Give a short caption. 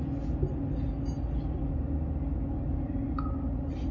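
Steady low background hum, with a few faint clicks and taps as a smartphone's touchscreen is tapped and the phone is picked up in the hand.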